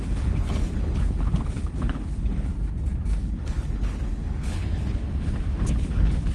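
Car rolling slowly along a gravel road, heard from inside the cabin: a steady low rumble of tyres on gravel with many small crunches and rattles.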